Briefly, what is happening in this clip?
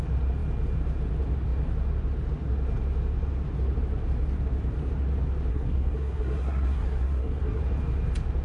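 A boat's engine running steadily, a low even drone.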